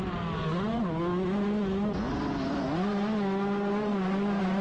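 125cc two-stroke motocross bike engine heard from on board, held at high revs. The revs dip and climb again about a second in, then drop for longer just after two seconds before climbing back to a steady high pitch.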